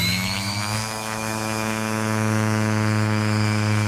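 Scale RC glider's pylon-mounted self-launch motor and propeller running at full power for a ground takeoff. The whine climbs in pitch for about the first second, then holds steady.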